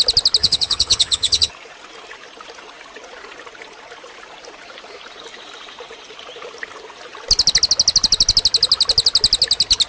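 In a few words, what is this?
songbird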